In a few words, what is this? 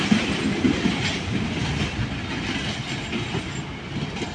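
train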